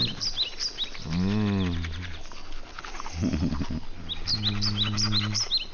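Men brushing their teeth, the bristles scrubbing, while a man's voice hums through the toothbrush in tones that rise and fall and then holds a steady note near the end. A bird chirps in quick repeated runs at the start and again near the end.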